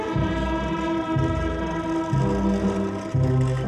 Dingli, Malta - passion play, procession, marching band
Dingli, Malta, marching band playing during a passion play procession.
(SD702, AT BP4025)